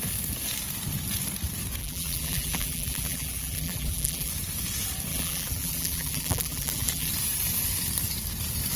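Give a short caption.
Wood fire crackling under meat sizzling in a wire grill basket, with frequent sharp pops over a steady hiss.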